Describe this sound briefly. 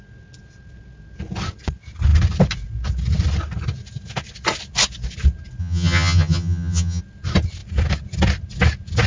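Kitchen knife slicing an orange on a plastic cutting board.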